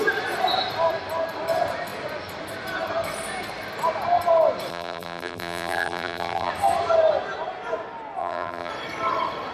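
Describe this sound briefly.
Voices of coaches and spectators calling out, echoing in a large arena during a wrestling bout.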